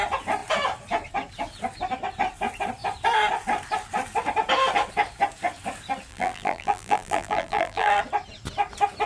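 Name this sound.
bird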